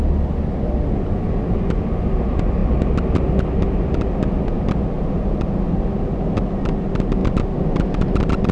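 Moving bus heard from inside the cabin: a steady low engine hum and road rumble, with many short sharp rattles, thick near the start and the end and fewer in the middle.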